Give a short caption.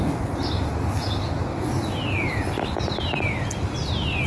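Wind rumbling on the microphone, with outdoor birds chirping.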